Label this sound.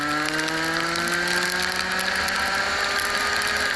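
kart engine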